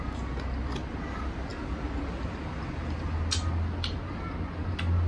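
Close-up eating of crunchy unripe green mango: a crisp bite near the start, then chewing, with a few more sharp crunches around three and a half seconds in.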